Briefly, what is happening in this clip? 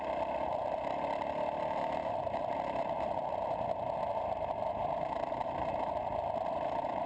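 Yamaha YZ450F dirt bike's four-stroke single-cylinder engine running steadily as it is ridden along a dirt track.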